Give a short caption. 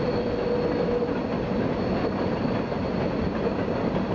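Coal train hopper cars rolling past over the rails in a steady, continuous rumble.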